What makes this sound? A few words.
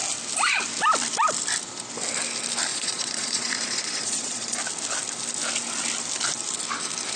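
dog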